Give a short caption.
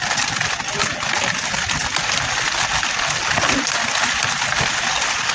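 Scattered sharp clicks and taps of a thin metal pry tool and fingers working on a tablet's plastic frame and circuit board, over a steady hiss.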